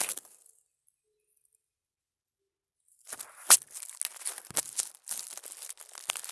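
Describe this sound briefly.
Handling noise.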